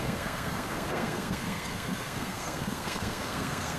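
Steady outdoor background noise with a low rumble, and a few faint rustles.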